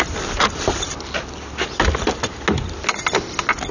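Keys jangling on a key ring hanging from the lock of a car-roof snowboard rack, with irregular clicks and knocks as a snowboard is set into the rack and clamped.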